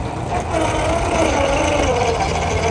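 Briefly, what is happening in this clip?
Redcat Gen 9 RC crawler's Hobbywing Fusion Pro brushless motor and geartrain whining, the pitch rising and falling as the throttle is worked.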